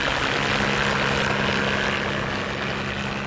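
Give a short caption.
Recorded helicopter sound played loudly through a Denon surround-sound system: rapid, even rotor chop over a steady engine hum.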